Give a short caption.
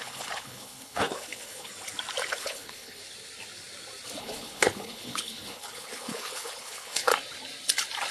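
Hands splashing and scooping through shallow stream water and mud.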